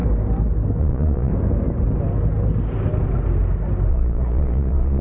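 A river tourist boat's engine running steadily under way, heard from the open deck as a loud, steady low rumble with a faint steady hum above it.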